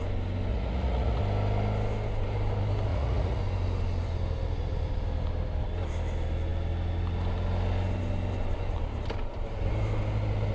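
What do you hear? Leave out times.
Motorcycle engine under way, with a heavy steady rumble. The engine pitch rises several times as it accelerates and drops back at each gear change.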